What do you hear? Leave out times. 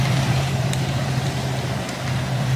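Wet woodland ambience: a few sharp ticks of water dripping onto leaves over a steady background hiss, with a steady low hum.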